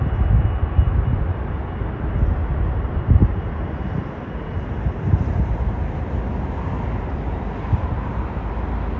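Distant jet airliner engines, a steady rush, with low wind rumble on the microphone.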